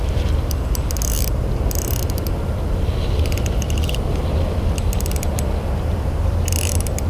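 Spinning reel ratcheting in five short bursts of rapid clicks while a hooked peacock bass is fought on a bent rod, over a steady low rumble.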